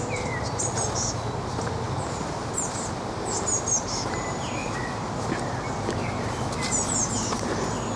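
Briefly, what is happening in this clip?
Outdoor ambience: small birds chirping with short, high calls scattered throughout, over a steady low rumble of distant traffic.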